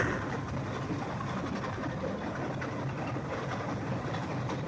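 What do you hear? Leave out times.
Tesmec TRS1675 track trencher's diesel engine running steadily under load, with a low hum, while its toothed digging chain grinds through gravelly rock.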